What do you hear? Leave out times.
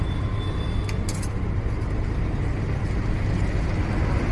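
Scattered light metallic clinks of tools and engine parts being handled during scooter engine assembly, over a steady low rumble.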